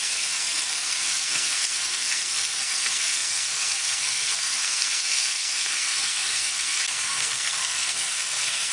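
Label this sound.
frying fish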